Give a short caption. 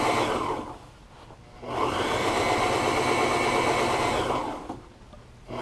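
Upholstery sewing machine stitching vinyl backed with quarter-inch scrim foam along a pleat line.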